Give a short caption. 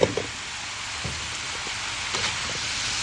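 Pickled mustard greens and pork belly stir-frying in a metal wok.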